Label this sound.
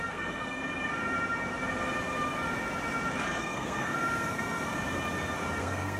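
ambulance siren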